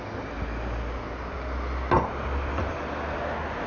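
Car on a street: a steady low rumble of engine and road noise that grows slightly louder, with one sharp knock about two seconds in.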